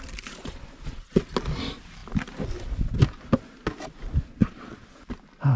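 A hiker's footsteps on a slick, steep mountain trail: irregular steps and scuffs, with breathing between them and a short vocal sound about five and a half seconds in.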